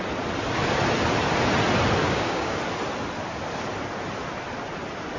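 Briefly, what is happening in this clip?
Ocean surf.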